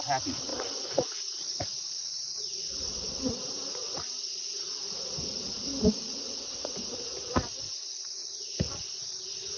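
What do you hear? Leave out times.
A steady high-pitched insect drone runs throughout.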